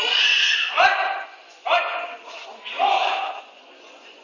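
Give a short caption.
Loud shouted calls as a Kyokushin karate bout gets under way: one long shout.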